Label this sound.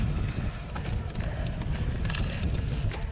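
wind noise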